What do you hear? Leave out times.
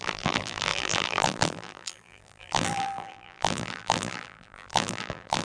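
Pistol fire on a practical-shooting stage.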